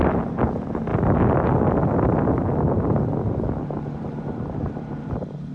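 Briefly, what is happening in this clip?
Boat motor running steadily at low speed.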